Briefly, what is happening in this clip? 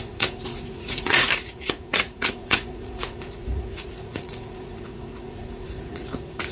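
A tarot deck being shuffled by hand.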